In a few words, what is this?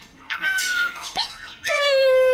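cockatiel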